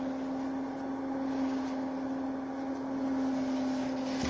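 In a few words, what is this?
hum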